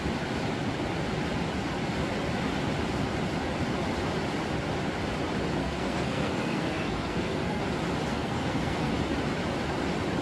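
River rapids rushing over boulders: a steady, even rush of water with no breaks.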